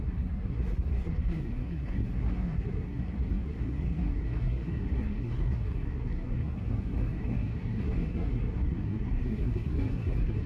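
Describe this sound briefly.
Freight train's loaded military flatcars and covered box wagons rolling past, a steady rumble of steel wheels on the rails with occasional faint clicks.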